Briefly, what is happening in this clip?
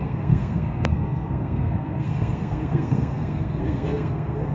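Tour bus engine running close by with a steady low hum as the bus moves into a parking spot.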